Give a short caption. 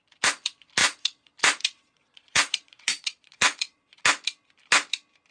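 Die-cast metal toy cap pistol firing a ring of 12-shot ring caps in quick succession.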